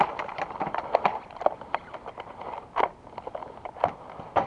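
Scattered light clicks and knocks at irregular intervals, the handling and movement noise of a player and his gear.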